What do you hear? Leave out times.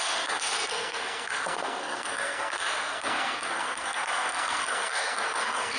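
Celluloid table tennis ball being struck by bats and bouncing on the table during doubles rallies: quick, irregular clicks.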